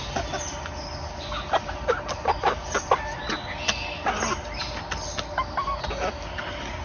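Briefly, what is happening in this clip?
Backyard hens clucking quietly, short scattered calls now and then, with light clicks among them.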